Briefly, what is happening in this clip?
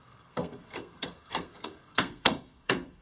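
A hand tool knocking repeatedly at a cracked stainless-steel bearing-holder strap to work it loose.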